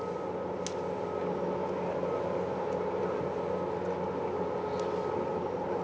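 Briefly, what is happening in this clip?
Steady drone of a ferry's engines and machinery, several constant tones held under a noisy hum.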